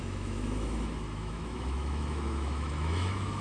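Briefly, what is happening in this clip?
Heavy trucks' diesel engines labouring through mud: a steady low rumble.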